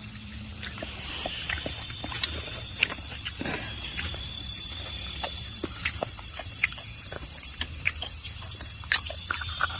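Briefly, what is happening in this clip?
Night insects trilling in a steady high chorus, with scattered sharp clicks.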